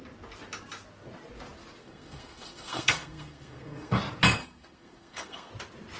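Knocks and clatter from the plastic casing of a split AC indoor unit as it is lifted and hooked onto its wall mounting plate, with two sharp knocks a little after four seconds the loudest.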